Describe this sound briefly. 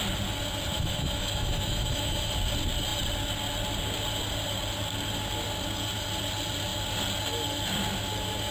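GER Class Y14 (LNER J15) 0-6-0 steam locomotive standing at rest, giving off a steady hiss of steam.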